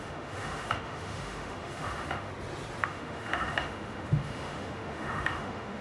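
Long wooden rolling pin rolled over a sheet of dough on a stone counter: a steady rubbing noise with scattered light clicks and clinks, and a dull knock about four seconds in.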